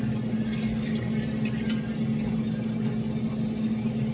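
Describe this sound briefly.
Water running steadily from a kitchen sink tap.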